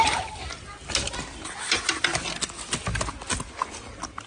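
A hooked rohu splashing at the surface as it is pulled from the pond, then several sharp slaps and knocks as the landed fish thrashes against the ground.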